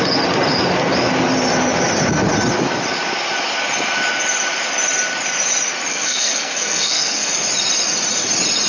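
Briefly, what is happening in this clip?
GWR Intercity Express Train rolling slowly past the platform.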